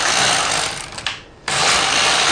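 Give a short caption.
Carriage of a Silver Reed LK-150 mid-gauge knitting machine pushed across the needle bed and back, knitting two rows of stockinette.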